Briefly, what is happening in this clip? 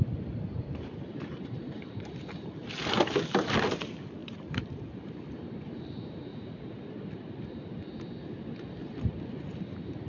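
Wind on the microphone on an open beach: a steady low rumble that swells in gusts.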